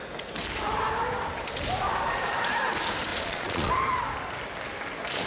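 Kendo bout: several sharp cracks of bamboo shinai striking each other and the fencers' armour, with thuds of stamping feet. Short, drawn-out kiai shouts rise and fall between the strikes.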